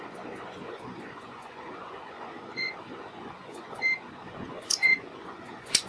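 UNI-T UT203+ clamp meter giving three short, high beeps in the second half as its rotary function dial is turned and its buttons pressed, with sharp clicks from the dial and buttons.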